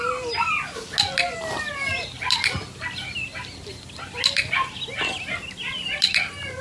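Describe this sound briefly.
Puppy whining and whimpering in many short, falling cries. Several sharp clicks come through among them.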